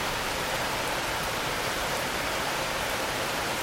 while windows are open, Maribor, Slovenia - sunday rain, may, night
11 May 2014